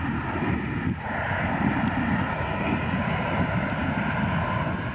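Boeing 737-800's CFM56 turbofan engines at takeoff power as the jet rolls down the runway away from the listener: a steady jet engine noise, a deep rumble with a hiss above it.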